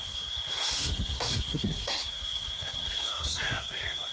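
Insects trilling in one steady high tone without a break, over a low uneven rumble on the microphone, with a few brief rustles.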